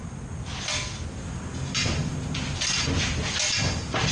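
A steel bandsaw stand and the 4x6 metal-cutting bandsaw on it being tipped and shifted by hand: a series of clunks and scrapes, about one a second, loudest near the end.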